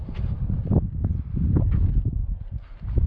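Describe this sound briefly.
Wind buffeting the microphone, with scattered sharp knocks and splashes while a landing net is picked up and dipped into the water to land a small hooked carp.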